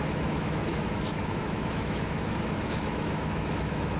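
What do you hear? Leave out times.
A boat's engine running steadily under way, heard from on board: a constant low hum over a steady rush of noise.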